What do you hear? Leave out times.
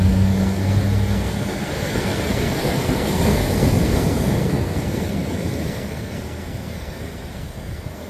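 Ocean surf breaking and washing over rocks, swelling and ebbing, with wind rumble on the microphone.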